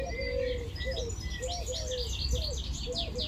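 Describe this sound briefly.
Several birds chirping and twittering without a break.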